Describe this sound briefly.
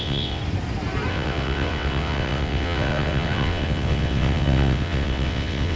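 Street traffic running steadily.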